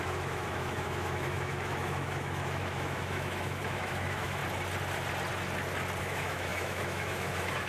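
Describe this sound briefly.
Small narrow-gauge locomotive's engine running.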